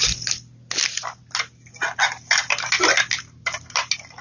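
Plastic crinkling and clicking in quick, irregular bursts as a plastic toy capsule and its wrapped contents are handled.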